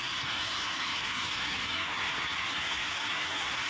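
Steady rush of wind and road noise from riding a motorcycle along a paved road.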